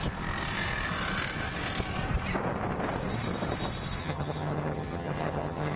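Wind buffeting the microphone over steady road and traffic noise, recorded from a moving vehicle in city traffic with motorbikes and cars passing close by.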